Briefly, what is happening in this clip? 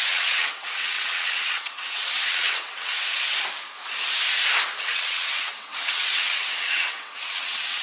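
A cloth pad rubbed back and forth over a stained pine board, about ten hissy scrubbing strokes in a row.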